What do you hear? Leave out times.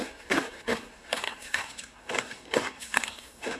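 Hard ice being crunched and chewed between the teeth.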